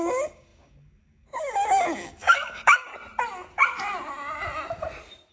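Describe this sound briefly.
Alaskan Klee Kai (mini husky) howling and whining.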